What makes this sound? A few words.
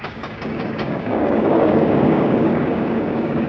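thunder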